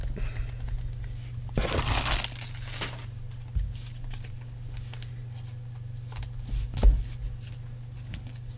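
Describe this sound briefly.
Baseball trading cards being handled and sorted by hand: faint slides and clicks of card stock, with a few soft knocks on the table.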